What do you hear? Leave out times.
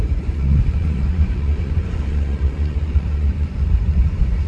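Freight train cars rolling through a street grade crossing: a steady low rumble of steel wheels on the rails.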